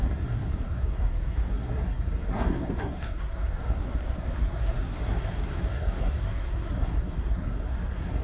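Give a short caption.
A ferry's engines run steadily with a constant whine, under heavy wind noise on the microphone.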